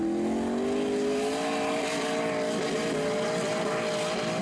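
Formula Offroad buggy's engine at full throttle as its wheels dig up a steep gravel hill. The revs climb over the first second and a half, then hold high with brief dips, over a hiss of spraying gravel.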